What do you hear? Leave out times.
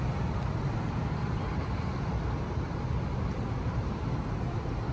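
Steady low rumble of background noise in a large, quiet building, even throughout with no distinct events.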